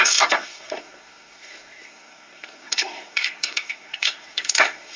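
Metal hand tools and parts clicking and clinking in irregular sharp knocks while the timing belt and tensioner pulley are being worked on: a quick cluster at the start, then another run of clinks about three to five seconds in.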